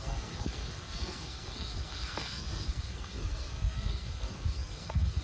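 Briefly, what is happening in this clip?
Outdoor ambience.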